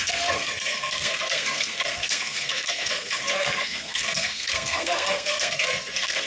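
Rustling and crackling as a canvas tote bag is handled and unfolded, with many small clicks.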